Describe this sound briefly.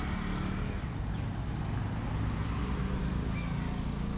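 Street traffic: scooters and cars passing on a wet road, a continuous engine rumble.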